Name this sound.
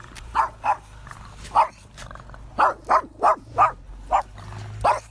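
dog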